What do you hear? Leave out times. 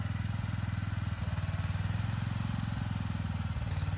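Small engine of a compact ride-on tractor sprayer running steadily as it drives slowly, with a strong low hum.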